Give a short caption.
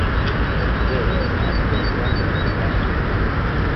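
Steady outdoor background noise.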